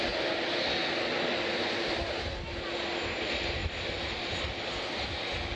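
Airliner engines running: a steady, loud noise with a few held tones over an uneven low rumble.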